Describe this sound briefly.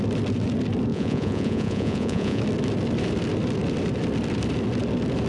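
Steady road and engine noise inside a moving vehicle, with light rain hitting the windshield.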